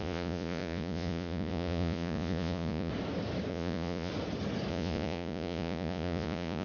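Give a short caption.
Freight train of tank wagons rolling past close by: a steady, loud rumble of steel wheels on the rails, with occasional clicks of the wheels over rail joints.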